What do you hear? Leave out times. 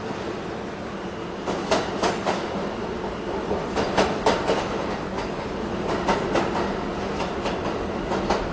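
New York City subway train running.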